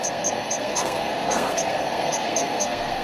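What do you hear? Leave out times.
Outdoor ambience: a steady background hiss.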